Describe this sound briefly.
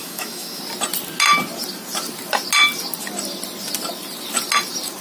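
An iguana eating banana off a ceramic plate.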